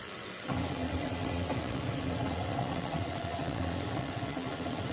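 Enclosed Bambu Lab 3D printer printing at high speed, its stepper motors and fast-moving toolhead starting a steady mechanical hum with a held tone about a second in. The fast moves make the printer shake the table it stands on.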